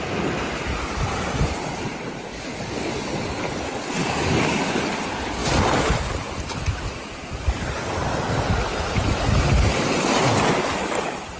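Ocean surf breaking and washing up the sand, swelling twice, with wind buffeting the microphone.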